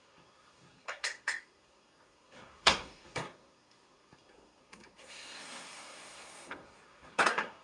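Kitchen handling sounds at a steel counter: a few light clicks, then two sharp knocks, a steady hiss lasting about a second and a half in the middle, and another sharp knock near the end, as a glass jar and food things are picked up and set down.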